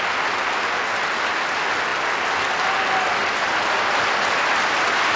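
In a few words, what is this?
applause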